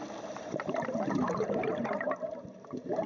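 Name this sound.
scuba bubbles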